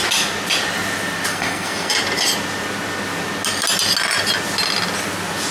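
Ceramic plates being handled and set down on a stainless-steel kitchen counter: a few short clinks and knocks, with a quick cluster of ringing clinks about three and a half seconds in, over a steady background hum.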